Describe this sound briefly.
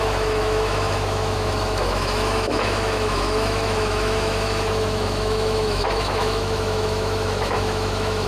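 John Deere 810E forwarder's diesel engine running steadily, with a steady whine while its crane loads logs.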